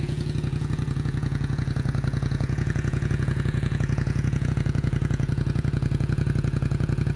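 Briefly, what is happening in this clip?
Motorcycle engine running hard at a steady, high pitch with a fast pulsing beat.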